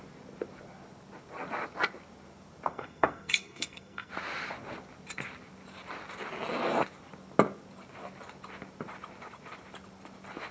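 A sheet of upholstery vinyl being handled and cut with scissors on a wooden workbench: scattered clicks, rustles and short scrapes, with a longer scraping stretch that builds from about four and a half seconds in and stops sharply about two and a half seconds later.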